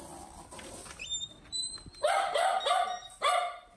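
A small dog barking about four times in quick succession, starting about halfway through.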